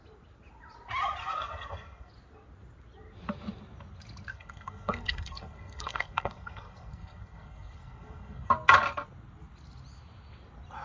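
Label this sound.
turkey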